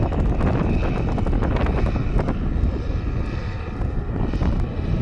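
Wind rumbling on the microphone, with the steady drone of paramotor engines flying overhead.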